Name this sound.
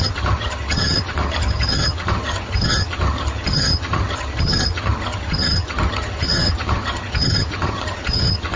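mask machine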